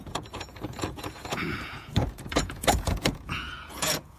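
Metal trailer door and latch being handled and shut: a quick series of clanks, rattles and knocks, with a couple of short scrapes of metal on metal.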